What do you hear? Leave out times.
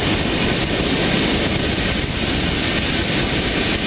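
Roar of a Soyuz rocket's engines after liftoff, heard from the pad as the rocket climbs away.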